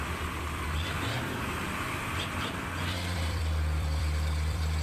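A motor vehicle engine running close by, a steady low hum that grows louder about three seconds in, over street traffic noise.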